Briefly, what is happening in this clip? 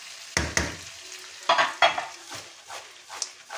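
Chana dal and bitter gourd sizzling in a non-stick wok while a wooden spatula stirs and the pan is shaken.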